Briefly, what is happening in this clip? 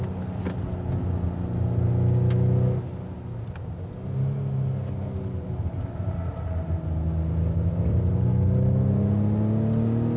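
2021 Acura TLX A-Spec's 2.0-litre turbocharged four-cylinder heard from inside the cabin, revving up under hard acceleration, with Acura's augmented exhaust sound piped in through the speakers in sport mode.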